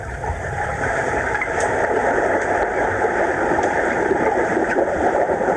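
Muffled, steady rushing and hissing of pool water heard through a camera under water, growing a little louder about a second in as swimmers move through the pool.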